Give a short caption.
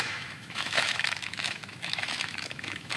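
Plastic packaging crinkling and rustling in irregular bursts as it is pulled off a small needle bearing by hand.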